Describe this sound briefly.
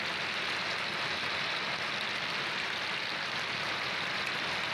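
Whole moonfish frying in hot oil, a steady loud sizzle.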